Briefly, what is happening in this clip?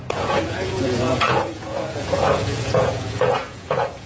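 Ginger-garlic paste sizzling in hot oil in a large aluminium pot while a long-handled metal ladle stirs and scrapes it, sautéing.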